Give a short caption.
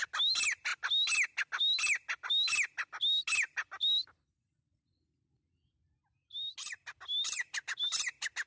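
Gray francolin calling.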